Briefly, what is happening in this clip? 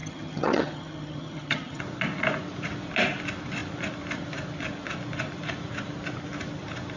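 Small screwdriver turning a machine screw through an Arduino Uno board into a chassis standoff.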